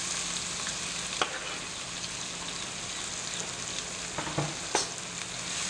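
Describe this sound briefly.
Chopped onions frying in hot mustard oil in a kadhai, with a steady sizzle.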